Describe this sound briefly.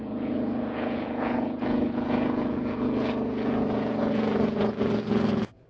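A single radial-engined propeller warplane flying low toward and past close by, its engine note growing steadily louder until it is very loud.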